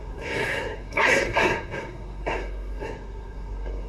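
A woman breathing in distress: a drawn breath in, then two loud, short sobbing breaths and a couple of fainter ones.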